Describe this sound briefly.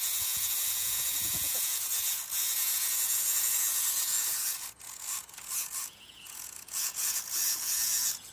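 Small electric motors and gear drivetrains of 1/24-scale RC crawlers whining under load, starting and stopping in long spells as the throttle is worked. The gearing sounds crunchy and ratcheting, which the owners take for damaged gears.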